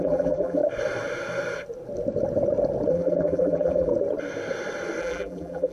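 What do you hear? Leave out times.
A scuba diver breathing through the regulator of an OTS Guardian full-face mask.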